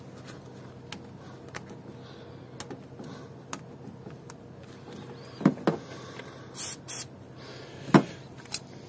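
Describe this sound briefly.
Irregular metallic clinks and knocks, with one brief scrape, as the thermostat housing of a Vauxhall Zafira 1.8 petrol engine is worked loose and pulled out by hand.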